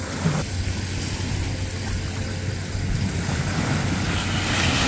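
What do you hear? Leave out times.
Sea surf washing on the shore with wind, the wash swelling.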